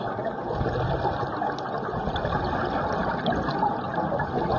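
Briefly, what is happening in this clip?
Underwater rush and bubbling from a scuba diver's regulator.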